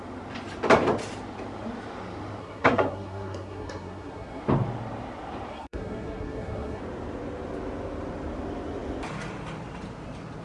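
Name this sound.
elevator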